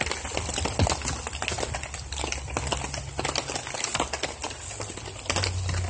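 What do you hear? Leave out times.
Rustling and scattered, irregular light clicks from an angler moving about in a rain suit on a leafy bank and handling his fishing rod on a bite, over a steady hiss.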